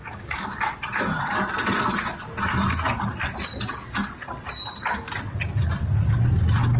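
A dog eating from a steel bowl: irregular clicks and clinks of teeth and tongue against the metal, several a second.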